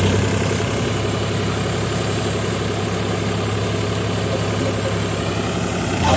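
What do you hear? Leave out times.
The tractor engine of a tractor-mounted mini combine harvester running steadily at a low, even speed.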